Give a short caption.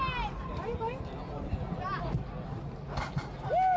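Youth soccer players shouting and calling out during play.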